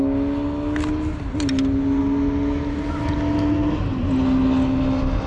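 Boat engine running with a steady hum; its pitch shifts slightly twice, and a few short clicks sound near the start.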